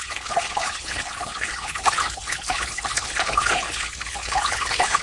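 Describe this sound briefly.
Water running from a plastic tap into a wooden basin.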